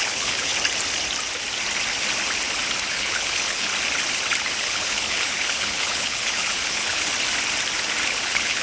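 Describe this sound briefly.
Water from a man-made rock waterfall running and trickling down stacked stones into a small pool, a steady rushing splash.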